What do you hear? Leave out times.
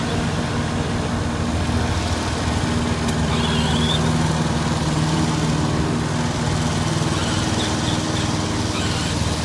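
Gasoline lawn mower engine running steadily.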